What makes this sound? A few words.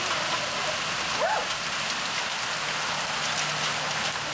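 rain, dog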